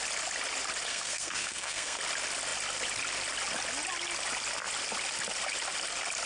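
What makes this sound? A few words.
stream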